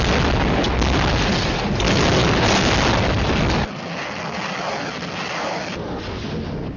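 Combat audio: a loud, sustained blast and rumble of explosions starts suddenly just after the opening and cuts off abruptly about three and a half seconds in. It is followed by a quieter, steady noise of a truck-mounted multiple rocket launcher firing.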